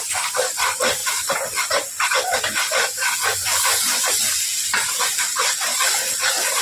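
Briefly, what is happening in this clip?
A metal ladle stirring and scraping masala frying in oil in a metal kadhai, in quick irregular strokes over a steady sizzle. The masala is being fried down until the oil separates.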